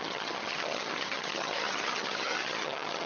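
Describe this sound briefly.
Rice frying in a hot pan, a dense steady sizzle.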